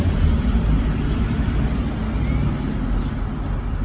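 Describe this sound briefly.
Outdoor background.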